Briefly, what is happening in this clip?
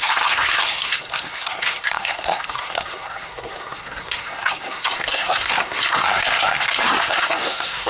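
Hands washing something in a shallow stream of running water: irregular splashes over a steady trickle.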